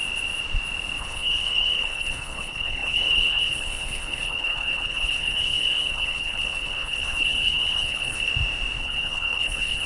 Gabrovtsi, Veliko Tarnovo, Bulgarien - Nature Night Concert
Cigales (and other insects?) in the village of Gabrovtsi.